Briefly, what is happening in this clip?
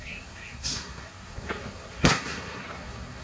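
Aerial fireworks bursting: four sharp bangs.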